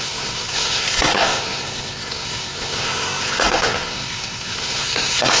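Fireworks going off: sharp bangs in small clusters of two or three, about seven in all, over a steady hiss.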